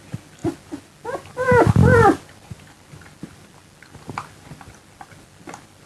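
Twelve-day-old collie puppies squeaking and whimpering while nursing, each call a short squeal that rises and falls in pitch. Several louder squeals come close together about one to two seconds in, then only faint small sounds.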